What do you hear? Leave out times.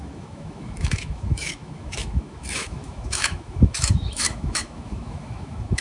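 Metal putty knife scraping and smoothing tinted cement patch onto the chipped edge of a terracotta tile step: a run of about a dozen short, sharp scraping strokes.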